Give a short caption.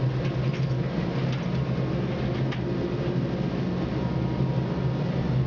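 A boat's engine running with a steady low drone while water rushes and splashes between its hull and a ship's hull alongside.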